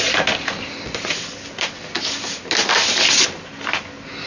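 Paper inner sleeves and a cardboard LP jacket rustling and sliding as a vinyl record is pulled out of its sleeve. The sound comes in several short bursts, the loudest at the start and around two and a half seconds in.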